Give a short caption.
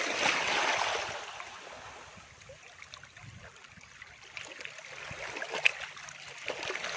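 A fighter jet's engine runs with a steady high whine over a rush of noise.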